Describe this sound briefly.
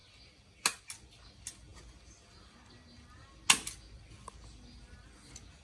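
Sharp, separate clicks from a small hand-held grooming tool, about seven spaced irregularly.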